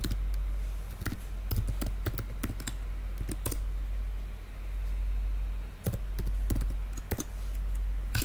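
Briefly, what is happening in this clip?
Computer keyboard typing in short bursts of keystrokes with pauses between, over a low hum.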